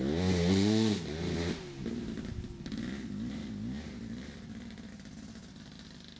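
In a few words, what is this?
dirt bike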